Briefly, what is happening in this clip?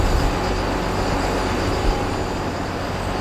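Jet airliner engines running steadily, a continuous rushing hum with several steady whining tones. Gusts of wind buffet the microphone with low rumbles.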